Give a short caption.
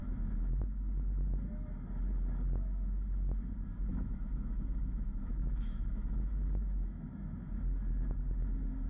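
Large truck's engine running steadily at low speed, heard loud and deep from inside its cab while the truck is manoeuvred into its parking spot on a ferry's vehicle deck.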